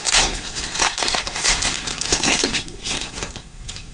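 Foil wrapper of a 2022-23 O-Pee-Chee Platinum hockey card pack crinkling and tearing in the hands as the pack is opened: a run of irregular crackles that thins out near the end.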